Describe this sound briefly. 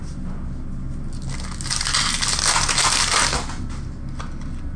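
A trading-card pack wrapper being torn open and crinkled.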